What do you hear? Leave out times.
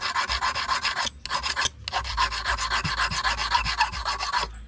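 A stainless steel wire rubbed rapidly back and forth along a hand file, filing down its tip to make a homemade fishing hook. The scraping comes in long runs of fast strokes broken by short pauses.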